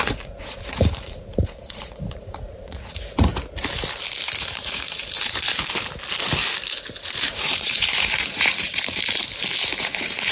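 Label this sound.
shrink-wrap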